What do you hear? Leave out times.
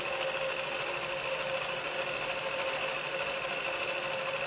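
Steady mechanical drone: an unchanging hiss with a constant mid hum and a higher whine running through it.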